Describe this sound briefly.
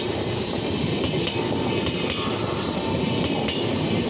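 LHB passenger coaches of an express train rolling past at close range: a steady rumble with wheels clattering over the rail joints. A thin, drawn-out tone comes and goes several times over the rumble.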